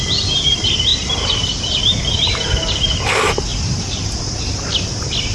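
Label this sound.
outdoor ambience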